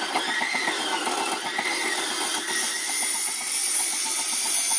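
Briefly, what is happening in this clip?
Crown cut-off saw motor running free with a high whine over the steady running of a belt-driven generator rig.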